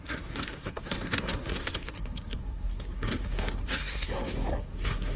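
Close-miked eating noises and the crinkle of fast-food paper and cup packaging: a string of small clicks, smacks and rustles.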